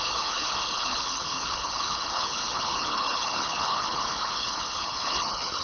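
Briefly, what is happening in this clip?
Dental handpiece running with a steady hiss of water spray.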